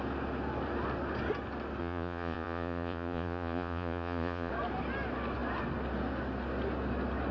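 Indistinct voices of roadside spectators as a pack of runners passes, over a steady rumbling noise and low hum.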